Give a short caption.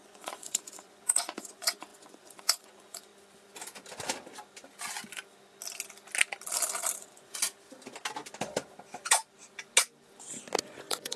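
Irregular clinks and clatters of a metal spoon against a glass mug and other kitchenware being handled on a counter while coffee is made, over a faint steady hum.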